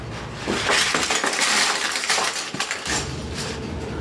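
Assorted small hard items tipped out of a bag onto a countertop, a run of clinking and rattling that starts under a second in and lasts about three seconds.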